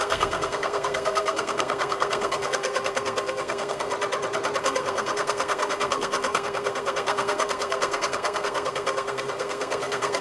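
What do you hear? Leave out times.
Machine spindle running steadily while a home-made cutter, an exhaust valve with a cutting insert, machines a valve relief pocket into a forged aluminium piston, with a constant motor hum and a dense metal-cutting chatter.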